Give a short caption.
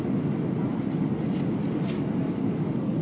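Steady cabin noise of an Airbus A320 on approach, heard from a window seat over the wing: the engines and rushing air make an even roar.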